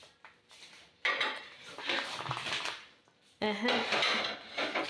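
Dishes and cutlery clattering in two spells, the first starting suddenly about a second in and the second starting a little after the halfway point.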